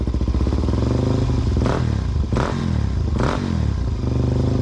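Motorcycle engine running hard and revving, its pitch rising and falling, with three short sharp breaks about two-thirds of a second apart.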